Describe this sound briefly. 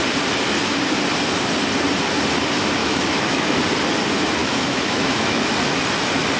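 Long freight train of high-sided open wagons rolling steadily past, a continuous, even noise of steel wheels running on the rails.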